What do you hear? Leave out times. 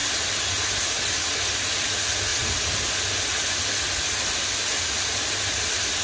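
A steady low hum under an even hiss, unchanging throughout.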